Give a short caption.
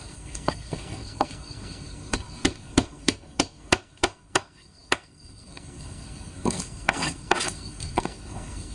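Cleaver strokes scaling a whole red fish on a wooden chopping block.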